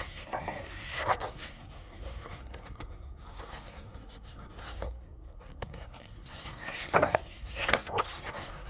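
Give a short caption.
Large paper pages of a colouring book being handled and turned, with several short rustles and swishes.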